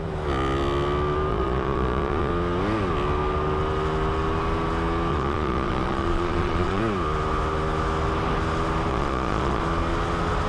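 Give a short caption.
Suzuki motorcycle engine, running on a newly fitted Koso 30 mm flat-slide carburettor, pulls away and accelerates up through the gears. Its pitch climbs in steps, dipping briefly at each of about four upshifts.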